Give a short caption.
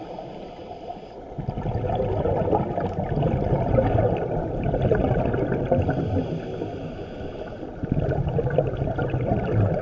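Underwater camera audio, heard through the housing: a muffled rumble and bubbling of scuba divers' exhaled air from their regulators, swelling and easing in waves.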